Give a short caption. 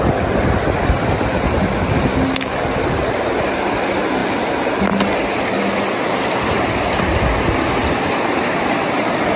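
Shallow river water running over stones, a steady rush, with a few sharp clicks of river stones knocking together as they are turned over by hand.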